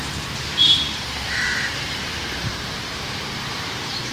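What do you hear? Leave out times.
A crow cawing a few times in the background.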